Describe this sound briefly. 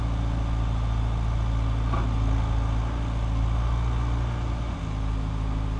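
Case CX60C mini excavator's diesel engine running steadily while the boom and bucket are worked.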